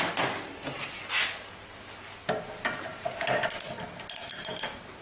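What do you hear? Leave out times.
Small steel parts of a Bosch common rail injector clinking and clattering as they are handled and dropped into a stainless steel tray, with knocks against the metal clamping stand. A few of the knocks ring briefly.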